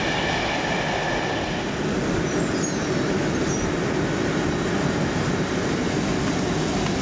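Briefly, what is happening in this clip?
Trains at a station platform.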